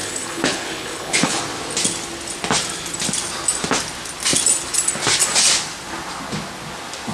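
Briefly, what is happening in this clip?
Scattered metal clicks, knocks and scrapes as the steel hinge bar holding a trailer's loading ramps is worked loose and slid out.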